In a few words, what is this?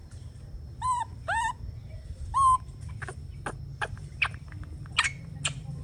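monkey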